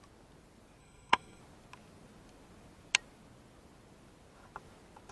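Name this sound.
clicks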